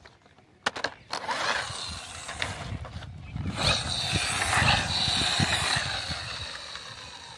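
Plastic friction-powered toy bus pushed along concrete to wind its gear, then let go: a grinding whir with a high whine that starts after a click about half a second in, grows loudest midway and fades as the bus rolls away.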